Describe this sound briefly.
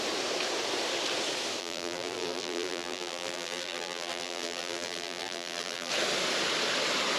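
Floodwater running along a field ditch, a steady rushing sound.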